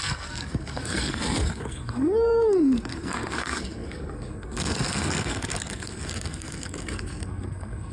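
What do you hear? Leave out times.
Plastic packaging crinkling and rustling as a dog-treat packet is handled, with a few sharp knocks.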